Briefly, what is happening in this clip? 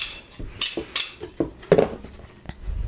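Metal lightsaber hilt parts clicking and scraping in the hands as its loose pommel is screwed back on: a quick run of small metal clinks.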